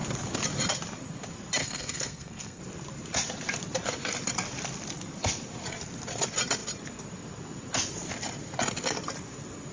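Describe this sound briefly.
Metal digging tools striking and scraping into stony earth.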